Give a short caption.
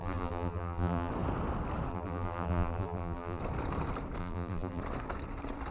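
2015 Pivot Mach 6 full-suspension mountain bike running fast down a rough dirt trail: tyres rolling over dirt, with the bike rattling and knocking over bumps and air rushing past the camera.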